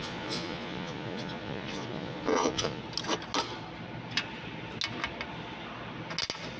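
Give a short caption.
Handling noise from a phone being moved and set down.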